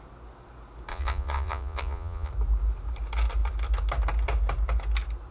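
Irregular small plastic-and-metal clicks and taps from a screwdriver working screws out of a laptop's plastic bottom cover and the screws being set down on a parts mat, clustered in the middle, over a low rumble.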